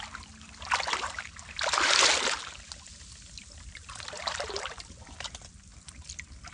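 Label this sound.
water splashing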